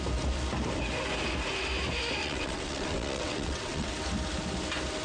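A loud, dense low rumble with a steady hum through it, and a brief rise of hiss about two seconds in.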